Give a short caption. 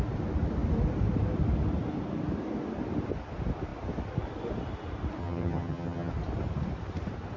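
Wind rumbling on the microphone over steady outdoor background noise.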